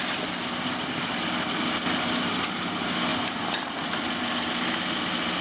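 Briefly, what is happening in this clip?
Caterpillar 349E hydraulic excavator's diesel engine running steadily under load while its demolition attachment crushes and pulls down concrete and brickwork, with debris cracking and falling.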